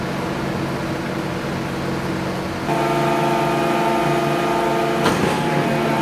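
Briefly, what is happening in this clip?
SANY SY37 truck-mounted concrete pump running.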